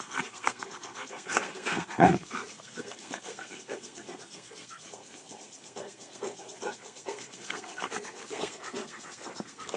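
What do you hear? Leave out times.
Two Newfoundland dogs play-wrestling mouth to mouth: panting, snuffling and small mouthing noises.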